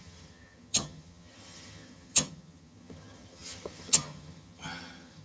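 A few sharp knocks and clicks, four in all, a second or more apart, with a short rustle near the end, over a faint low hum.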